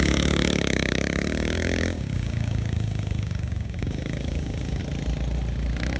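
Quad's Predator 500 engine revving hard as the machine spins donuts in dry grass. About two seconds in, the sound switches abruptly to a duller, more distant engine drone, with a brief brighter rev near the end.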